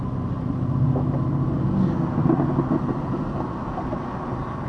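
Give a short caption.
Road and engine noise heard from inside a moving vehicle's cabin, carrying a low engine note.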